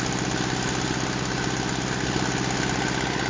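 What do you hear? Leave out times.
International Harvester 350 Utility tractor's carbureted gasoline engine idling steadily, with no noticeable knock or unusual valve noise.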